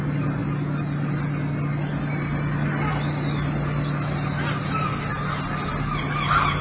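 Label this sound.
bird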